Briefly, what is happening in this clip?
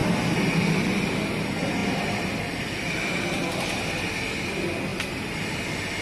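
BOPP tape slitting and rewinding machine running with a steady mechanical hiss and hum.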